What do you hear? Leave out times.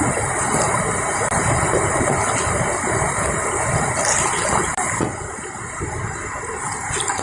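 Fast-flowing river rushing over rocks, a steady noise.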